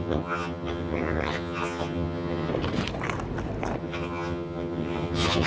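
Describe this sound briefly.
Close-miked eating of cheese pizza topped with fries: biting and chewing, with frequent crisp crunches of the baked crust coming irregularly all the way through.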